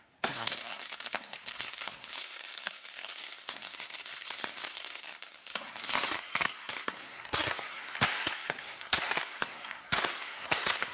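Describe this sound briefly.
Consumer firework going off: two sharp pops.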